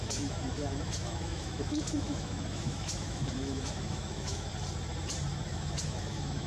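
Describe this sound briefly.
Outdoor background noise.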